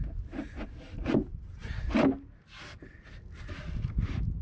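A wooden cutting jig being shifted and seated on a peeled fir log: wood scraping on wood, with two sharp knocks of wood on wood about a second and two seconds in.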